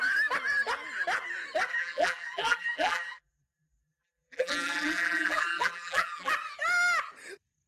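Loud, hearty laughter: a rapid ha-ha-ha run, then after a sudden cut to silence a second spell of laughing that ends in a rising-and-falling whoop. A second short gap of dead silence comes near the end.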